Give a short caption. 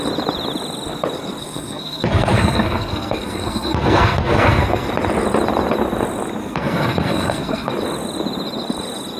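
Aerial firework shells bursting in a display.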